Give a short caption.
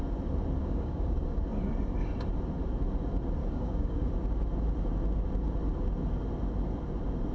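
Steady low rumble of a moving car, engine and tyre noise heard from inside the cabin.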